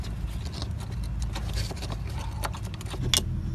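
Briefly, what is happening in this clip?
Small plastic clicks and taps of an EVAP solenoid valve and its hose being handled and fitted back into place.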